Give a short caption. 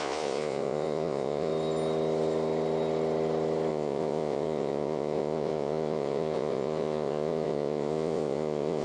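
A motor-driven chaff cutter running steadily.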